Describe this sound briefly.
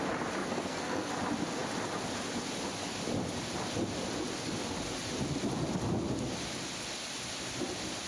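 Heavy thunderstorm rain hissing steadily.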